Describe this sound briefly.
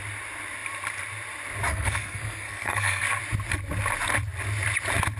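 Rushing whitewater and splashing around a surfboard riding a broken wave, heard from a camera on the board's nose, with a steady low rumble.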